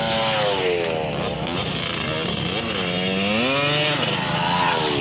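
Two motocross dirt bike engines revving as the bikes accelerate out of a dirt corner. The engine pitch climbs and drops over and over as the riders open the throttle and shift gears.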